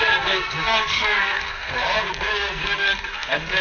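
Public-address announcer speaking over the stadium loudspeakers.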